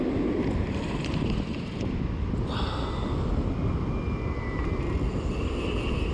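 Wind buffeting the microphone over the steady rumble of breaking surf. A faint thin high whine comes in about halfway through.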